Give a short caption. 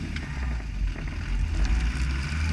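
Toyota HJ61 Land Cruiser's 12H-T turbodiesel straight-six working the truck slowly through mud.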